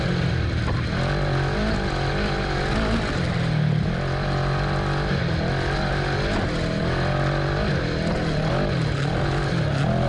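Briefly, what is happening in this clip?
Kawasaki Ninja 650 parallel-twin engine in an off-road go-kart, revving up and down continually as the kart is driven over rough ground.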